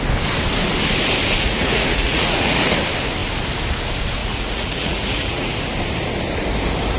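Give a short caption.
Sea surf washing onto a rocky beach.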